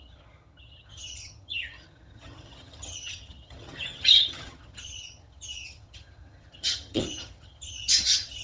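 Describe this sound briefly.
Budgerigars chirping.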